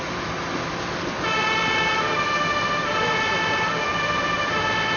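Two-tone emergency-vehicle siren that starts about one and a half seconds in, switching between a high and a low note a little under once a second.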